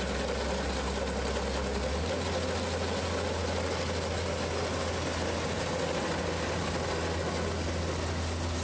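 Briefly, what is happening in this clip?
Kubota DC-70 combine harvester running loud and close, its diesel engine at a steady working speed under the rattle of the harvesting machinery.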